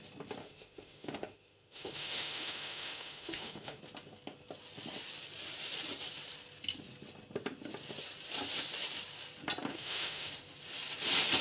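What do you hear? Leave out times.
A clear plastic bag crinkling and rustling as cubes of raw pumpkin are pushed into it by hand, with small clinks of a stainless-steel utensil against a plastic tray.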